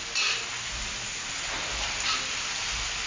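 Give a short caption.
Chopped mustard greens, cabbage and carrot sizzling in a wok while a spatula stirs and turns them, with a steady hiss and three sharp clacks of the spatula against the pan.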